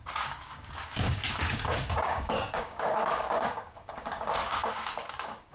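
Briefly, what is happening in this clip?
Metal lids of small glass jars clinking and rattling in a run of irregular clicks as a dog noses and paws along them.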